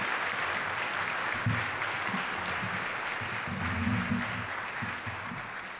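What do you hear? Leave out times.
Audience applauding the announced award winner.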